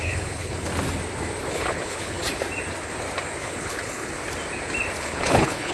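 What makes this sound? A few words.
ambience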